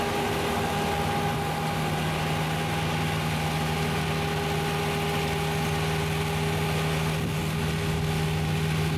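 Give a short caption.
Berti E-Trail remote-controlled tracked mulcher running steadily as it mows grass, a constant engine hum with the mulching rotor.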